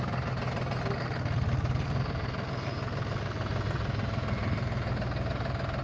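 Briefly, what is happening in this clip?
Diesel tractor engine running steadily with a rapid, even knock while it powers a front-mounted Bull loader raising a bucket of soil.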